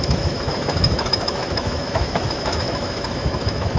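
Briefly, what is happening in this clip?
English Electric Class 20 diesel locomotive, its eight-cylinder 8SVT engine working under power, with a high steady whistle that slowly sinks in pitch and wheels clicking over rail joints.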